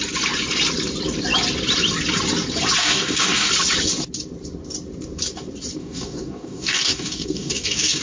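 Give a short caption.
Water splashing and dripping in a small tiled pool, in stretches separated by quieter moments.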